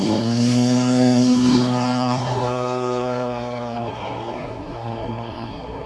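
Radio-controlled Edge 540 aerobatic model airplane taking off, its motor and propeller running at full power. The steady tone rises slightly in pitch in the first second, then grows fainter as the plane climbs away.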